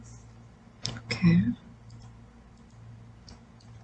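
Computer mouse clicks, a couple of sharp ones about a second in and fainter ones near the end, as points are picked in Archicad's mirror command. Right after the first clicks comes a short murmur of voice, the loudest sound, over a faint steady low hum.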